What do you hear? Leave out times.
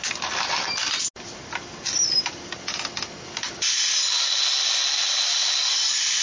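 Table saw cutting a groove along a crack in a wooden block.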